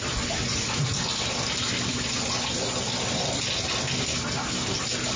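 Water running steadily from a handheld shower sprayer into a bathtub, rinsing a wet dog's coat.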